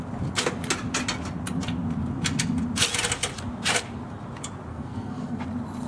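Irregular sharp metallic clicks and taps of hands and tools working at screws on the sheet-metal casing of a mini-split outdoor unit, with a quick run of clicks about three seconds in, over a steady low hum.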